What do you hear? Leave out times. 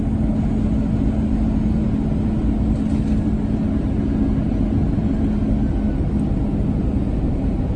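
Airliner cabin noise as an Airbus A320 lands: a steady rumble of engines and airflow.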